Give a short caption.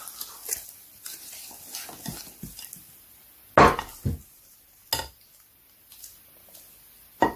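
Plastic spatula scraping and stirring a gritty sugar-and-coffee scrub in a glass dish.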